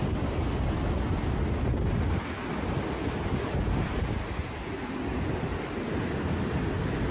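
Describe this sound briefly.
Steady loud rushing of a large mountain waterfall, white water pouring down a rocky gorge, with wind rumbling on the microphone.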